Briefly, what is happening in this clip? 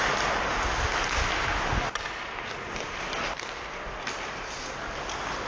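Ice hockey play: skate blades scraping and carving on the ice.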